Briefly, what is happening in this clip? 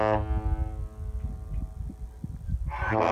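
Airchime KM85 and KM110 ship horns with bronze power chambers, pitched at 85 Hz and 110 Hz, blown on compressed air at about 40 psi.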